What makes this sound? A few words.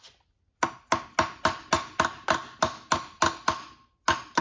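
hammer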